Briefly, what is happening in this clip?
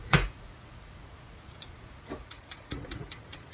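Two knocks of a lid being set on a metal cooking pot.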